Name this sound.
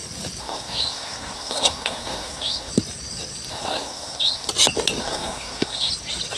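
spoon and pot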